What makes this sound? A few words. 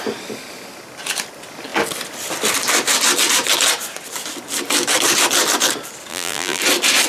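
sandpaper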